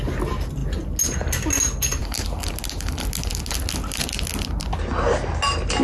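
A small seasoning sachet torn open and crinkled: a rapid run of sharp crackles lasting a few seconds, then softer sounds near the end.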